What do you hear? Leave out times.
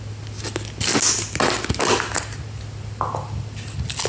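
Thin plastic slime containers being handled and squeezed, crinkling and clicking, with sticky crackles as the slime is pulled out and stretched.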